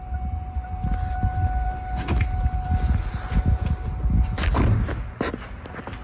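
A car door swung shut with one loud thud about four and a half seconds in, then a smaller knock, over low rumble and light knocks from the phone being carried. A faint steady high tone runs under the first two-thirds and stops just before the thud.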